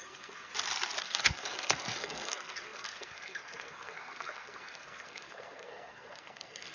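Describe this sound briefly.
A small stream running steadily, with scattered small clicks and crackles.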